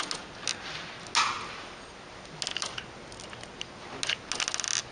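Small hard coloured balls clicking as they are set down on a wooden tabletop and rattled together in a palm: scattered sharp clicks, then a quick flurry of clicks near the end.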